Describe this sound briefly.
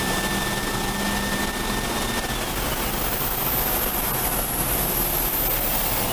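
Onboard sound of a racing truck's diesel engine running hard at racing speed. A high whistle sweeps up and down over it at times.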